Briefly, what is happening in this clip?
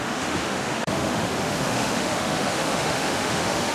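Caribbean Sea waves breaking and surf washing over rocks and up the shore.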